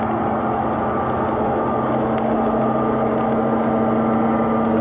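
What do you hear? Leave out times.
Steady engine hum of a boat motor carried through the water and picked up by an underwater camera, muffled, with faint clicks.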